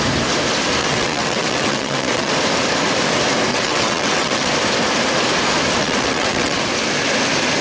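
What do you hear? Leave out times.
Steady rain falling.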